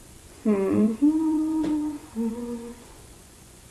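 A woman humming: a 'hmm' that dips in pitch and then holds for about a second and a half, followed by a shorter, lower hum. A single sharp click comes partway through.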